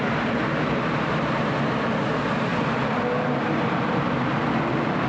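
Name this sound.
car engines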